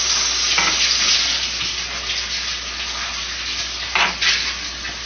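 Sliced bell peppers, onion and garlic sizzling in a frying pan, a steady hiss that eases off slightly, with a few light knife taps on a wooden cutting board as an onion is sliced, about a second in and again about four seconds in.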